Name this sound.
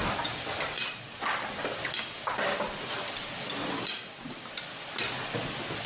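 cutlery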